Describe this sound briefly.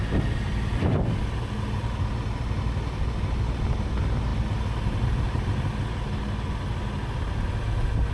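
Honda XL750 Transalp's parallel-twin engine running steadily as the motorcycle rides along a lane, a low even drone.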